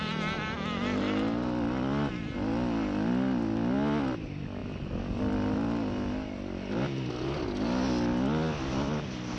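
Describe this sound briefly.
Motocross dirt bike engine ridden hard on a dirt track.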